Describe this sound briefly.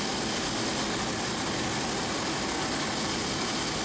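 Cessna 172's engine and propeller running steadily, heard inside the cockpit.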